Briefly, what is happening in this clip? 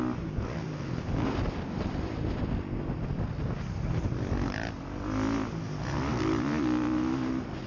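Motocross bike engine revving hard and falling off again and again.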